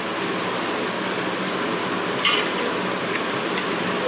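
A steady fan-like hum and hiss. About two and a half seconds in there is a short light clink as cooked horse gram is spooned into a stainless steel mixer jar.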